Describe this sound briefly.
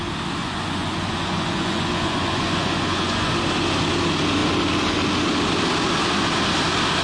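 Diesel engines of snow-clearing machinery running, with road traffic.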